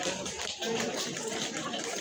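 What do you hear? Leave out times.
Crowd chatter: many voices talking at once with no single clear speaker.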